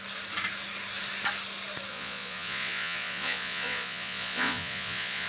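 Chopped onions and garlic paste sizzling in hot oil in a pan, stirred with a steel spoon that scrapes against the pan a few times. The onions are being fried until soft.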